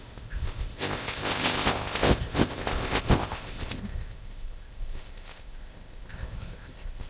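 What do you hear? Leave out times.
Two dogs playing tug of war in snow, with low growls over a rope toy.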